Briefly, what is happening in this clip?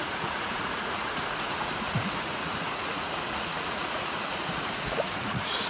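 Shallow mountain stream running over rocks, a steady rush of water.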